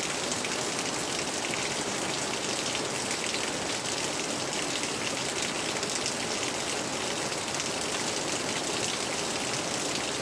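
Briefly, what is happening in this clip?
Steady rain falling on leaves and a tarpaulin roof: a dense, even patter of drops.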